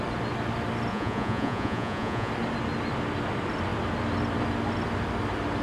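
Steady engine and road noise of a moving car, a low even drone with faint high ticks repeating evenly in the background.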